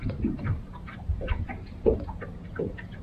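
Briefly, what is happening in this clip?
Small waves lapping against the boat's hull in a dense run of irregular clicks and slaps, over the low hum of an electric trolling motor whose pitch steps up and down a few times.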